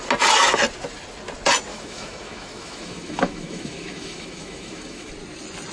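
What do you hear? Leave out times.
Knife work on cooked meat: a blade scraping and pulling through meat on a metal griddle, with a few sharp knocks of the blade, and short bursts of cutting noise.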